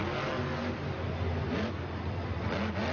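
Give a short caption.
Monster truck's supercharged big-block V8 being revved up and down over and over, its pitch rising and falling.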